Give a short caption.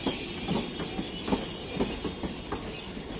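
Indian Railways passenger coaches rolling past at speed. Their wheels clatter over the rail joints in an uneven clickety-clack over a steady rolling hiss.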